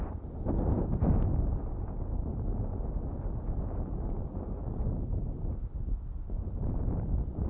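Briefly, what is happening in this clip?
Wind buffeting the microphone: a loud, low gusting noise that swells and eases throughout.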